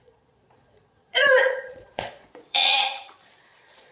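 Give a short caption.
A boy gagging and retching at a foul-tasting jelly bean.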